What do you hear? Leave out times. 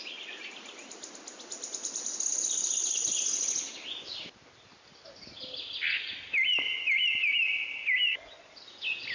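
Several small songbirds chirping and singing in high, rapid twitters and trills that overlap.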